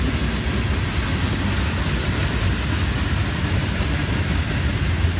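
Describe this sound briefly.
Rock-laden open-top hopper cars of a long freight train rolling past steadily: a continuous rumble and clatter of steel wheels on the rails.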